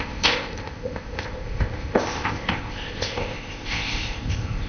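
Scattered sharp clicks and light clinks from hand tools and the laptop's plastic case being handled on a desk, about half a dozen over a few seconds, over a low steady hum.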